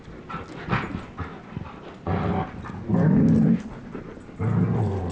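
Dogs play-growling over a tug-of-war toy: three low growls, the middle one, about three seconds in, the loudest and longest.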